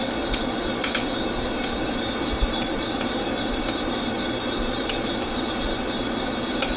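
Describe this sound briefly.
Feima 100N drum coffee roaster running steadily with its drum, fan and gas burner on high, with a few scattered sharp pops from the beans: the last of first crack during development.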